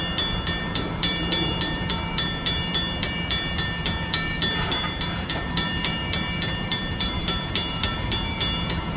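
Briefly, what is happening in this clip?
Railroad level-crossing warning bell ringing in a steady, even rhythm with the gates down.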